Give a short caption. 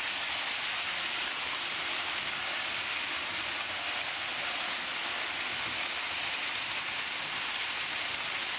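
Several Lionel O-gauge electric model trains running on three-rail track: a steady, even rattle of metal wheels and motors on the rails, with no break.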